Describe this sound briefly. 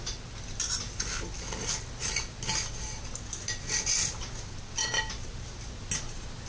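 Metal fork and knife clinking and scraping on a ceramic plate while cutting a pancake.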